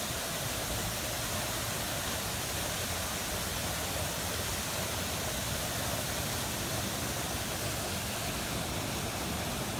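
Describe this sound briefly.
Fountain jets spraying up and splashing down into a large reflecting pool: a steady rush of falling water.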